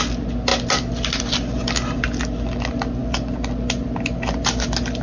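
Scattered light clicks and taps of a plastic diamond-painting tray and its small acrylic drills being handled and put away, with one sharper click about a second in.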